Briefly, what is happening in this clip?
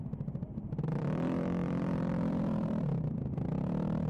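Honda Scoopy 110 scooter's single-cylinder engine running while riding, its pitch rising and falling with the throttle several times.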